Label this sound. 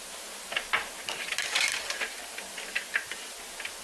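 clicks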